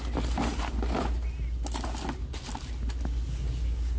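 Cardboard boxes and toiletries being set down and shifted around in a wire shopping cart: a few sharp knocks, the two loudest about half a second apart within the first second or so, then lighter handling sounds, over a steady low hum.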